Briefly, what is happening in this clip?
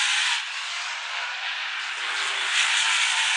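V8 engines of dirt late model race cars running at speed around a dirt oval, the pitch rising and falling as the cars pass and go through the turns.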